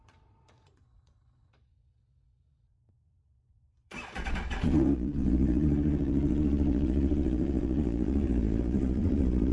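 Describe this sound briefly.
Aprilia RSV4's V4 engine.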